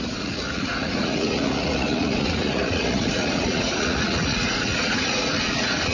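Gasoline two-stroke chainsaw idling steadily.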